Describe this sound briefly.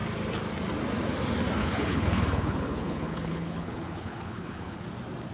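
Motor vehicle engine running close by.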